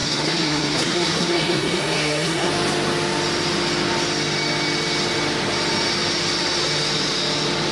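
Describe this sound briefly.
An automatic-tool-change CNC router running: a steady machine whine of several constant tones over a continuous hiss, from the spindle and its suction system.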